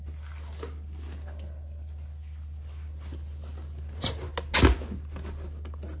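Plastic cling film pulled off its roll: a sharp snap about four seconds in, then a short crackling rip as a sheet is drawn out over a glass bowl. A light knock at the very start.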